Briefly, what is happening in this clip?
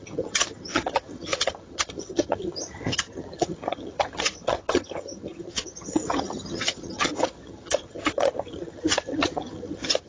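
Sharp clicks and cracks of small snail shells being snipped with hand pliers, one after another at irregular intervals, as the shell tips are cut off.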